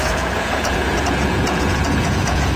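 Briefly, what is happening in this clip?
Belarus tractor's diesel engine running as it pulls a potato planter along.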